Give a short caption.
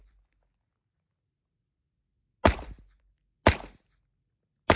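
Handgun shots fired one at a time at a steady pace, each sharp and quickly cut off.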